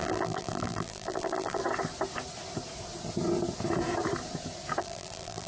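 Leafy plant stems and leaves rustling and crackling in quick bursts as a baby monkey grabs and pulls at them, with a steady low hum underneath.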